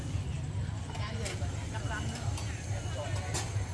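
Outdoor street ambience: a steady low rumble with faint distant voices and a few light clicks.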